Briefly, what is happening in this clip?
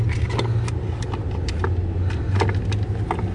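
Plastic lower dash trim panel of a Freightliner Cascadia being fitted and pressed into its locking tabs.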